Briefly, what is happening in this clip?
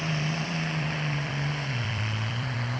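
Pulling tractor's diesel engine at full throttle, dragging a weight-transfer sled.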